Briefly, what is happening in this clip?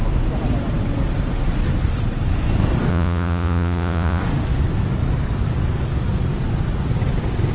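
Busy street traffic: motorcycles, motorcycle-sidecar tricycles and cars running past continuously.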